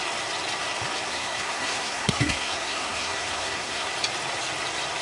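Chicken feet in sauce sizzling and simmering in a frying pan, a steady hiss, with a couple of soft knocks a little over two seconds in.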